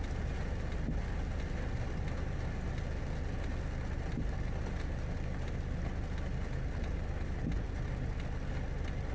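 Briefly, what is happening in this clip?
A car engine idling steadily, heard from inside the cabin.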